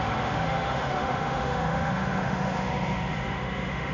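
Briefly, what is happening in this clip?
Case SR200 skid steer's diesel engine running under load while it drives a Himac 1,800 mm mulcher slasher hydraulically.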